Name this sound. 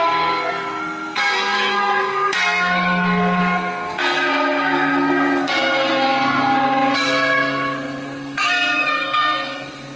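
church bell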